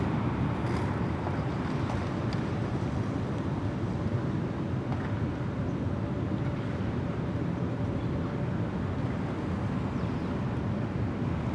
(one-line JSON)
{"title": "Northwest Washington, Washington, DC, USA - Weekend skateboarding at the Freedom Plaza", "date": "2016-10-18 10:00:00", "description": "Recording at Freedom Plaza, Washington, District of Columbia on a Sunday afternoon. There were about 20-30 skateboarders at this time and there is some light automobile traffic featured on this recording.", "latitude": "38.90", "longitude": "-77.03", "altitude": "21", "timezone": "America/New_York"}